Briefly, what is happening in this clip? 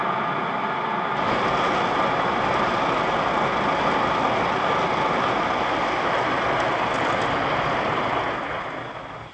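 Automatic car wash spraying water over the car, heard from inside the cabin as a loud, steady rush of water.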